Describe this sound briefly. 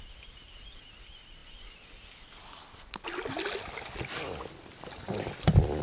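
Small boat on water.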